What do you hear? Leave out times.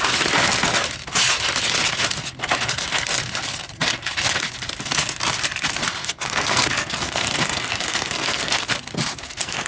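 Clear plastic bag and candy wrappers crinkling and rustling as boxes and packets of candy are packed into the bag by hand, with scattered light taps and knocks.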